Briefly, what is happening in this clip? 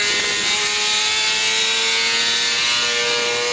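Sport motorcycle engine running hard on a race track.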